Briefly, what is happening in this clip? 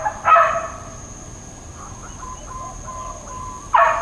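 A dog barking intermittently at a distance: a single bark early on.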